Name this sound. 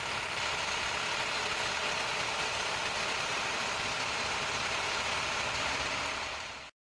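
car engine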